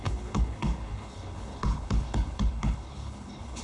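Quick knocks, in two runs of about three or four a second: four in the first second, then five more starting just before two seconds in.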